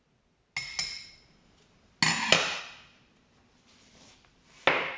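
Metal spoon clinking against a ceramic ramekin while scooping flour: a few sharp clinks with a brief ring, about a second in, twice just after two seconds, and again near the end.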